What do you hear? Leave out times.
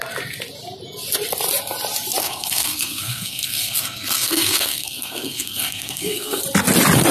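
A woven plastic sack being handled and pulled open.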